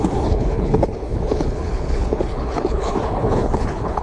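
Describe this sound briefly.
Skateboard wheels rolling over smooth concrete in a skatepark bowl, heard close up as a steady loud rumble with a hum, broken by a few light clacks.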